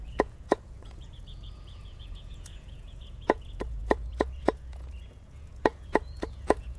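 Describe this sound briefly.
Large kitchen knife chopping red chilies on a wooden chopping board.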